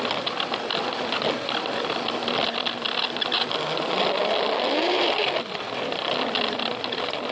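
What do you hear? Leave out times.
Plarail toy train running along plastic track, heard from a camera riding on it: its small battery motor and gears run with a steady rattle and ticking of wheels on the track.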